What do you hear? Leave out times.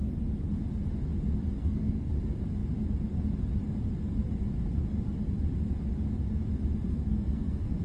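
Steady low rumble of a jet airliner's engines and airflow heard from inside the passenger cabin, with an even hum underneath and no change in pitch or level.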